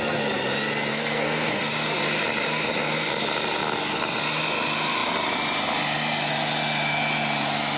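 A pulling tractor's diesel engine running flat out under full load as it drags a weight-transfer sled, a loud steady engine note over rushing exhaust noise. The pitch sags briefly about halfway through, then holds steady again.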